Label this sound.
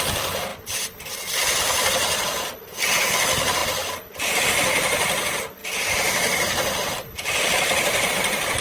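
wood scraping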